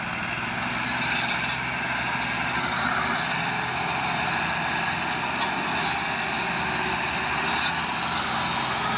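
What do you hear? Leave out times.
Massey Ferguson 385 and Ghazi 480 diesel tractors working hard under heavy load, hauling an overloaded sugarcane trolley.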